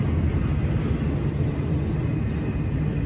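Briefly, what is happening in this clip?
Double-stack intermodal freight train's well cars rolling past close by: a steady, low rumble of steel wheels on rail.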